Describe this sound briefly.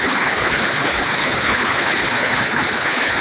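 Steady, continuous rush of a waterfall pouring into a pool.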